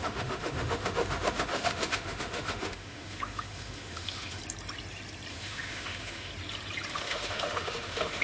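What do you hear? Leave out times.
Milk poured from a plastic bag into a non-stick pot.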